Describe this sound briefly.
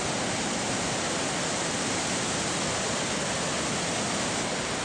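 Large waterfall in monsoon flood.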